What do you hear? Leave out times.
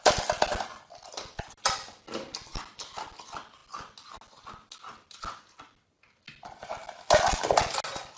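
Someone biting and chewing a clear block of ice.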